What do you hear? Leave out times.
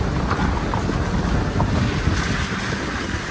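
A 2021 Ford Bronco Sport Badlands driving on a wet, muddy dirt trail: wind buffeting the microphone over the splash and hiss of tyres through mud and puddles, with scattered clicks of gravel.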